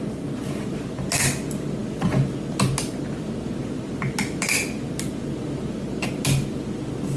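Plastic screw cap being twisted off a Body Armor sports drink bottle: a loud sharp click about a second in, then scattered smaller clicks and cracks of the plastic cap and bottle.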